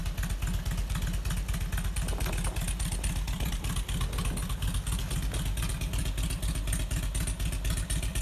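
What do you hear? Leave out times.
2004 Harley-Davidson Road King Classic's Twin Cam 88 V-twin running through long fishtail exhaust pipes.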